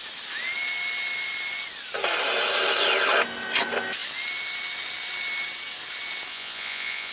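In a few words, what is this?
angle grinder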